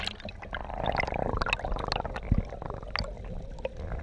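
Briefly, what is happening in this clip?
Water heard through a submerged camera.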